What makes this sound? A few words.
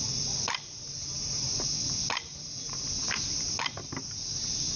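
airsoft pistol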